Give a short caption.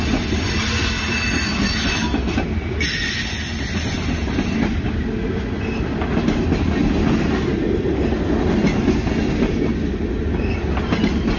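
Cars of a long freight train rolling past, their wheels clacking over the rail joints.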